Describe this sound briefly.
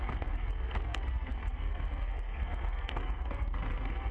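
Dirt bike engine revving up and down as the throttle opens and closes, over a heavy low rumble of wind on the microphone.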